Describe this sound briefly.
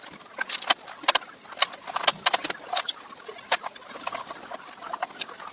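Scattered clicks, taps and knocks of circuit breakers and tools being handled on a wooden panel box.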